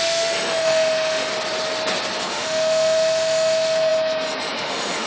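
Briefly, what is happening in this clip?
Vacuum cleaner running as its bare hose wand is drawn over a cat's fur: a steady whine with a rushing hiss of air.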